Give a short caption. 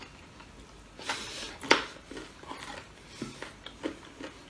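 Eating sounds: a piece of chicken picked apart by hand over a plate and chewed.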